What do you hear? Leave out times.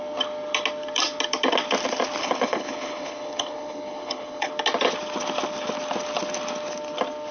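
T20 Torx driver tightening screws into the frame's standoffs: scattered metal clicks and several bursts of rapid clicking, over a faint steady hum.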